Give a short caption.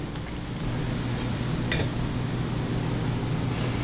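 A steady low hum of bakery machinery, with a few short sharp clinks and knocks as a stainless steel bowl is handled on a scale and brushed with oil.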